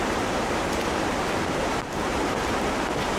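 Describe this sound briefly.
Rain falling steadily, with a few sharp drops striking close by.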